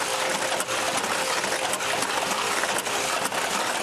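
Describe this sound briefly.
Automated bottle-filling and conveyor line running: empty plastic bottles clattering against each other and the guide rails in a continuous stream of small clicks, over steady machine noise with a constant tone.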